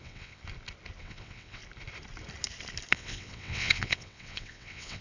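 Handling noise from a nuc box being carried on foot: footsteps and the box knocking and rubbing, with a few sharp knocks about three and four seconds in.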